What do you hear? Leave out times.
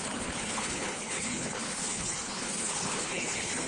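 Passenger coaches of the Lodaya express passing close by at speed: a steady rush of wheels on the rails.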